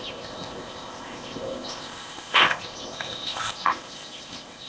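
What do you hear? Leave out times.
Knife deboning raw chicken thighs on a wooden cutting board: scattered sharp taps of the blade on the board. Faint bird chirps can be heard in the background.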